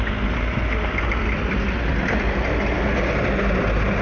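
Diesel engine of an excavator running steadily while it works a heap of soil, a continuous low rumble with a hum, with one sharp clack a little past halfway.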